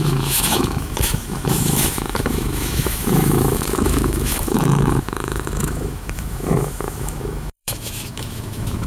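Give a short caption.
Domestic cat purring close to the microphone while being scratched under the chin, with fur rubbing against the camera and a few sharp knocks.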